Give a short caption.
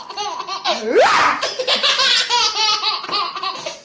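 A baby laughing hard.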